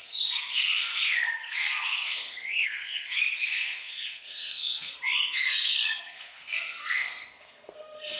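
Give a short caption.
African grey parrot chicks squawking and calling without pause, many short calls overlapping, some sliding up or down in pitch. The chicks hold their beaks open as they call, the way they beg to be fed.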